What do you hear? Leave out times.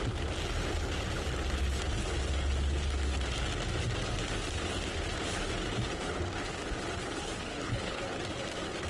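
Inside a car driving on a wet road in rain: a steady low engine and road rumble.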